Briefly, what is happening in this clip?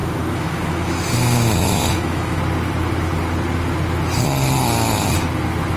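A young man snoring loudly in deep sleep.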